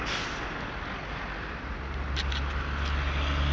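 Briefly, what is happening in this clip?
Motor scooter running while being ridden.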